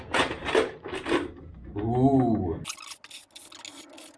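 Rapid clicking and rattling as the timing cover of a Land Rover TDV6 diesel engine is handled and pressed into place. The sound changes abruptly partway through to quieter, scattered clicks.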